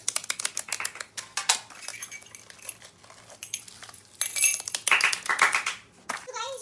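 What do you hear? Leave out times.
Small clear plastic bag crinkling and rustling as it is handled, in many short, sharp crackles, with a few brief voice sounds in between.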